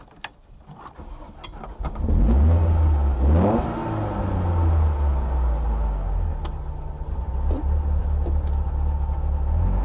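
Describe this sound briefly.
Rally car engine heard from inside the cabin, revved in repeated short blips while the car stands still, each one a quick rise and fall in pitch.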